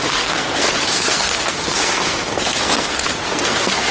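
Rustling and crackling of shrubs and tall grass brushing against someone pushing through on foot.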